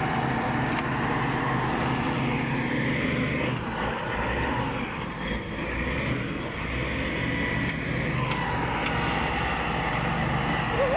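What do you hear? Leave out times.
Crawler bulldozer's diesel engine working under load as the blade shoves a large uprooted tree up a dirt slope: a steady low drone, with occasional high squeals.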